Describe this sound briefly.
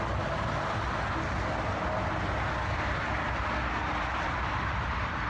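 Steady noise of road traffic, with no distinct events standing out.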